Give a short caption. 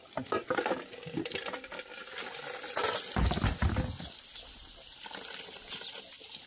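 Rice being rinsed in metal bowls at an outdoor tap over a concrete basin: water splashing and running.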